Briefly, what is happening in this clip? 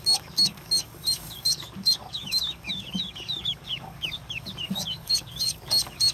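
A brood of Muscovy ducklings peeping continuously.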